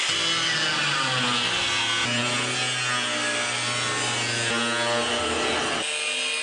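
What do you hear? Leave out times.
Angle grinder with a cutting disc slicing through the sheet-steel lid of a drum, a steady grinding whine whose pitch wavers as the disc bites.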